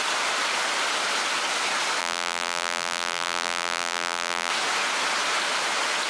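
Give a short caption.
Heavy rain falling steadily in a thunderstorm, a constant even hiss of downpour.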